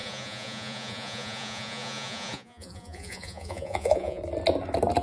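A Magic Bullet blender running steadily, stopping abruptly about halfway through. Then a thick green smoothie pours into a glass Mason jar in an uneven, splashing stream whose pitch rises as the jar fills.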